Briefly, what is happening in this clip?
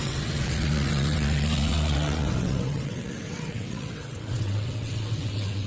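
A motor vehicle passing by.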